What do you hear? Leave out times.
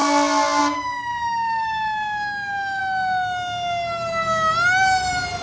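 Fire engine's air horns blowing over its siren held at top pitch.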